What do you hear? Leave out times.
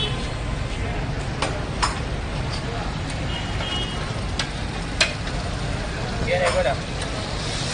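Liver frying in hot oil on a large flat tawa: a steady sizzle, with sharp clicks of a metal spatula striking and scraping the pan.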